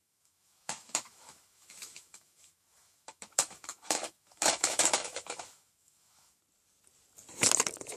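Crackly rustling and crinkling handling noise close to the microphone, in several irregular bursts with quiet gaps between them; the longest bursts come in the middle and near the end.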